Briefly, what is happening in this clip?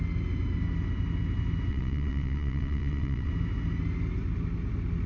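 Bucket truck's engine running steadily at idle to power the boom, with a faint, slightly wavering high whine over the low drone.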